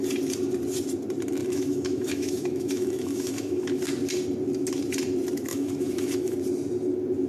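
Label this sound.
paper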